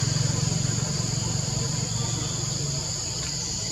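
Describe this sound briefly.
Steady high-pitched insect chorus, crickets trilling without a break.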